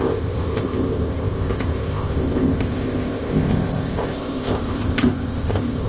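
Small electric motor of a toroidal transformer winding machine running with a steady hum, its roller turning the copper-wound toroid core. A sharp click comes about four and a half seconds in.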